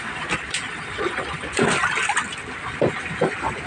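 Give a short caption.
Water splashing in tubs holding live gourami: a string of short, irregular splashes and sloshes, as a landing net is dipped into a plastic tub.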